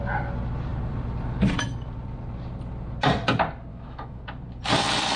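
Metal clicks as a new engine coolant temperature sensor is fitted into a radiator hose, then a short burst of a small air ratchet running near the end as it is tightened, over a steady low hum.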